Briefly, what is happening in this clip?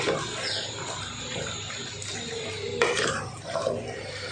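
Wooden spatula stirring raw chicken pieces in a thick masala and yogurt mix in a stainless steel pot, a wet mixing sound with a few sharp knocks of the spatula against the pot.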